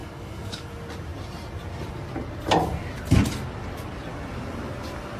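Two thumps on a van's metal body about half a second apart, the second louder and deeper, over a low steady background.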